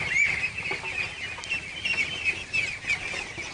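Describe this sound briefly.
A flock of farm poultry calling continuously.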